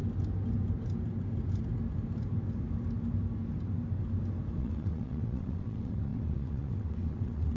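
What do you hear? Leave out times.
Steady low rumble of a car's engine and tyres heard from inside the cabin while driving at low speed.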